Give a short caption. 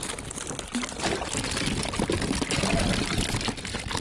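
Water splashing and pouring as a cast net's catch of live pilchards is emptied into a kayak's bait well, with many small irregular knocks and splashes.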